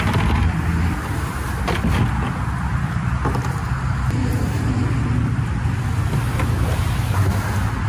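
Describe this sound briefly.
Steady low drone of motor traffic from a nearby road, with a few sharp knocks over it.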